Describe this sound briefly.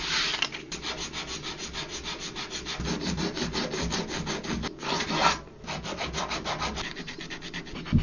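A craft knife scraping and cutting into a small lure blank pressed against a hard board, in a quick run of short scraping strokes.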